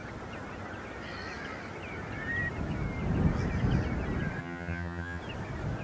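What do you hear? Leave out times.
Large flock of geese calling from a distance: a continuous, faint chatter of many short overlapping calls.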